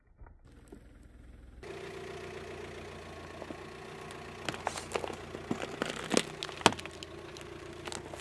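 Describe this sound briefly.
Car tyre rolling over and crushing objects in a string of short clips: plastic crackling and crunching, and sharp cracks and snaps of things breaking. Several abrupt cuts.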